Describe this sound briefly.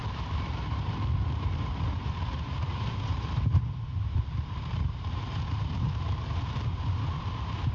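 Great horned owl hooting.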